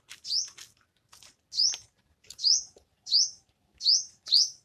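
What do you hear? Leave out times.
A small bird chirping over and over.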